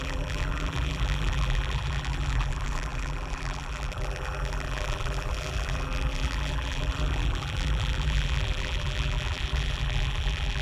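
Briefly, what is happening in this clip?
Rotax two-stroke kart engine at racing speed, its pitch climbing steadily along each straight and dropping sharply into the corners, several times over. A low buffeting of wind on the onboard microphone runs under it.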